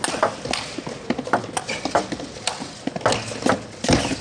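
Table tennis rally: the ball clicking sharply off the bats and bouncing on the table at an uneven pace, with a heavier thump near the end.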